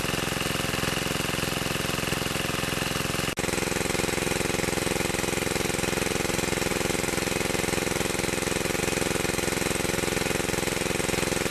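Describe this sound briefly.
Small engine-driven water pump running steadily at an even speed.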